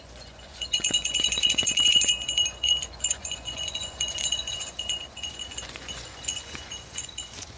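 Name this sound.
dog bell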